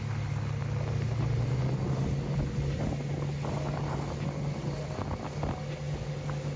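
Outboard motor on a small aluminium boat running steadily at speed, a low even drone under the rush of water along the hull and wind on the microphone.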